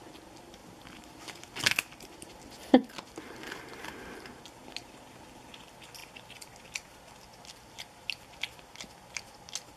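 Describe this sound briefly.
Virginia opossum chewing and crunching a hard taco shell: many small crisp crunches and smacking bites.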